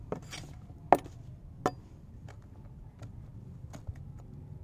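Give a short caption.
Cleaver cutting the leaves and stalks off a cauliflower head on a plastic cutting board: a handful of sharp clicks and knocks.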